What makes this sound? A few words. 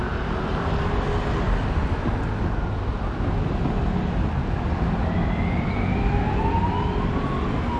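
siren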